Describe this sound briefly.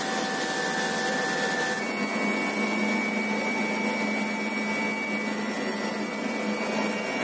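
Helicopter engine and rotor heard from inside the passenger cabin during lift-off.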